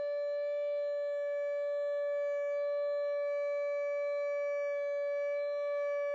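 A man's voice holding one very loud, dead-steady sung note directly into a crystal wine glass, pitched to the glass's resonance to make it vibrate until it shatters.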